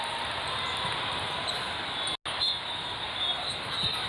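Echoing din of a large multi-court volleyball hall: many overlapping voices and court noise, with a low thud of a ball near the end. The sound cuts out completely for a split second about halfway.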